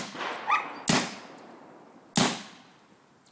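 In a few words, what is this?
paintball gun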